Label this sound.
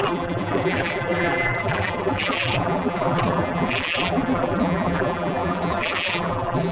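camera shutter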